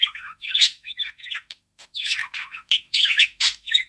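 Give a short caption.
Budgerigar warbling: a near-continuous stream of rapid chirps, chatter and sharp clicks, with only brief pauses.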